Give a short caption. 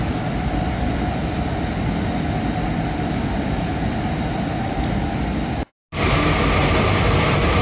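Steady rumble and hum of a PKP EN57 electric multiple unit running.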